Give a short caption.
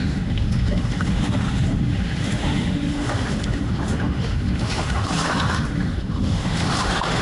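Steady low rumble of river ambience with faint, indistinct voices.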